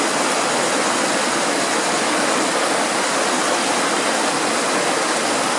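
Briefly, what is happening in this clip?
Shallow mountain stream flowing over a stony bed and a small riffle: a steady rush of water.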